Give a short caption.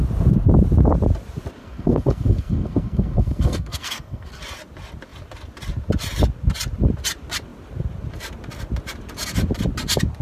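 Palette knife scraping and spreading thick oil paint across a large linen canvas in many short, repeated strokes, with gusts of wind buffeting the microphone.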